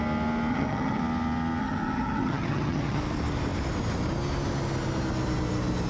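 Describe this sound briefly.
2004 Ducati 999S's L-twin engine at speed on track.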